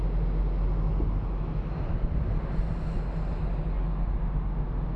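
Steady low drone of a ferry's engines and machinery, with wind rushing across the open deck.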